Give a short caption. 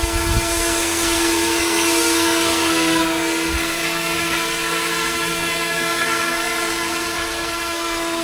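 Scale RC AH-64 Apache model helicopter hovering.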